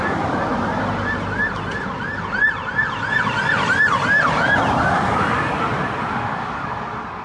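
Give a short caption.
Ambulance siren with road traffic.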